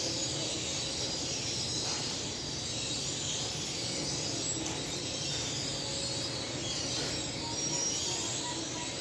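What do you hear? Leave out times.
Steady running noise of a commercial flatbread conveyor oven and its extractor hood, with a faint whine that comes and goes.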